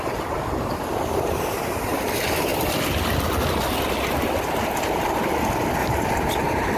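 City street ambience: a steady rush of traffic noise, swelling for a couple of seconds about two and a half seconds in.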